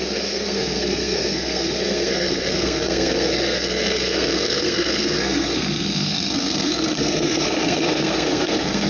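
Bachmann 00-scale Hong Kong tram model running on its track: the small electric motor and wheels give a steady whirring rattle that grows a little louder as the tram comes close, with a couple of sharp clicks near the end.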